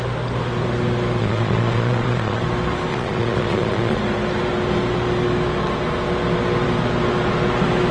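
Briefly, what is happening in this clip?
Steady mechanical hum with a constant low drone and a higher steady tone, unchanging throughout.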